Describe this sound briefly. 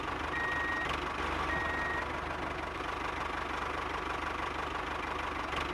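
Tractor engine running steadily.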